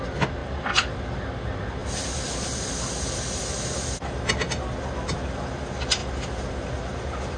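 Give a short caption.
Vegetables and sauce simmering and sizzling in a skillet with a steady hiss. A spatula clicks against the pan a few times.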